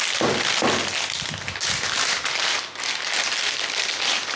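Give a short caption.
Irregular crinkling and rustling of a plastic zip bag holding a power cable as it is handled and laid down.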